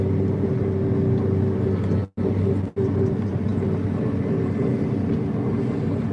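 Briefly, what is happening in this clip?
Steady drone of a New Holland CR 8.90 twin-rotor combine heard from inside its cab while it harvests wheat: engine and threshing machinery running evenly with a steady hum.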